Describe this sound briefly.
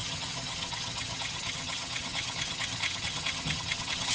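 Six-cylinder compressed-air radial model engine running, its exhaust puffing in a very fast, even patter with a hiss of escaping air.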